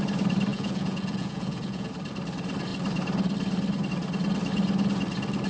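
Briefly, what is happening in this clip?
Mini lathe running steadily while milling with a milling attachment: a constant low hum with a thin high whine over it.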